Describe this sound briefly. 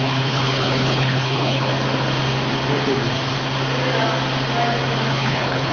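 Steady low hum of an electric pedestal fan, with a few brief rasps of masking tape being pulled off the roll and pressed onto the wall.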